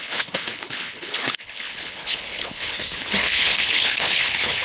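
Cinnamon bark being peeled off the tree: scattered crackles and snaps, then a denser, louder run of crackling and tearing from about three seconds in.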